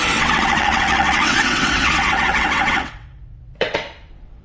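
Food processor motor running steadily as it kneads chapati dough with ghee and warm water, then switching off about three seconds in. A short knock follows a moment later.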